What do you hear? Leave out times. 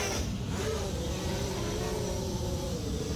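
Blade 200 QX quadcopter's motors and propellers buzzing in flight, the pitch rising and falling constantly with throttle changes. Several louder surges come and go.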